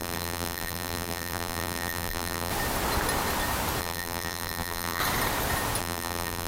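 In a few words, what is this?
metal jingle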